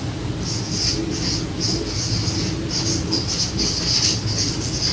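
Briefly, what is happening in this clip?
Marker pen writing on a whiteboard: faint, short scratchy strokes.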